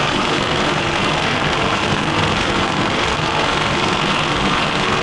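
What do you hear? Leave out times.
Petrol lawnmower engine running while the mower is pushed through long grass.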